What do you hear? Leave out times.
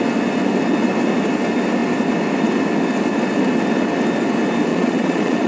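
Helicopter cabin noise in steady cruise flight: a constant rush with a few steady high-pitched whines on top, unchanging throughout.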